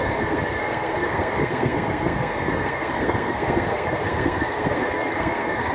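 Steady, loud background noise of a busy restaurant dining room, a constant din with faint steady tones and no clear single event.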